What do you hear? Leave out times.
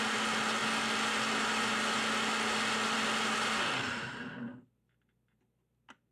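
Ninja blender motor running, blending a cut-up raw potato with juice into a thick liquid. It runs in long bursts.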